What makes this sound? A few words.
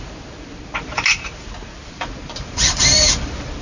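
impact driver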